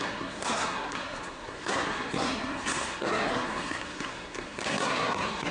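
Tennis ball struck by rackets during a groundstroke rally: about five sharp hits, roughly one every second and a half, each ringing on in the echo of an indoor tennis hall.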